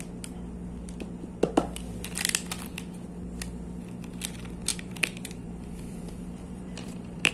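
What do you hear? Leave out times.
Plastic felt-tip marker caps being pulled off and set down on paper, with markers knocking together in the hand: a string of sharp clicks and taps over a steady low hum.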